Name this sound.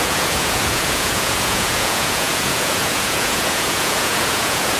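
sea waves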